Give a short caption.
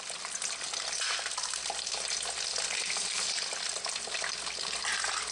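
Eggs frying in hot oil in a non-stick frying pan.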